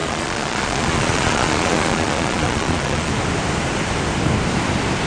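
Steady wash of sea surf breaking on a sandy beach, an even rushing noise with no breaks.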